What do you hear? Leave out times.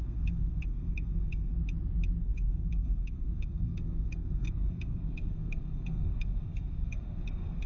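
Steady engine and tyre rumble heard inside a moving car's cabin.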